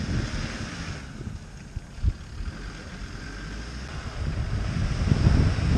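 Wind buffeting the microphone over the distant engine of a Land Rover Defender straining to tow a trailer through deep mud, the kind of pull that burns out a clutch. A brief thump a little over one and a half seconds in; the wind grows louder toward the end.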